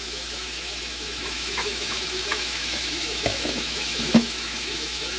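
Food sizzling steadily in a frying pan of gravy, with a few short, sharp knocks of a utensil, the loudest about four and a half seconds in.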